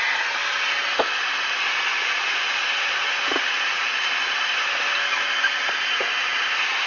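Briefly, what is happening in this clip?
A few scraping and knocking handling sounds.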